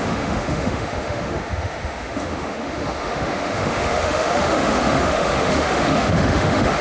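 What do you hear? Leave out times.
Ocean surf washing into a rocky cove, with wind buffeting the microphone.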